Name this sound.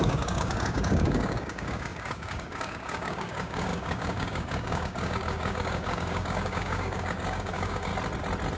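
tractor engine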